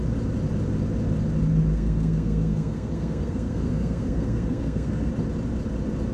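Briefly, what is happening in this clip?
LiAZ-5292.22 city bus's diesel engine idling with a steady low rumble while the bus stands still, heard from inside the passenger cabin.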